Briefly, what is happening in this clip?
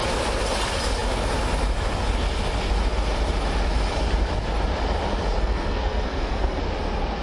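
Freight train of hopper wagons rolling past close by: a loud, steady rumble and clatter of steel wheels on the rails.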